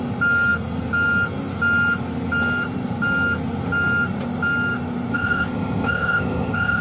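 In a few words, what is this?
excavator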